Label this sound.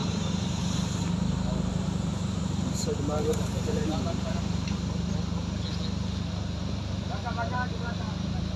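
vehicle engine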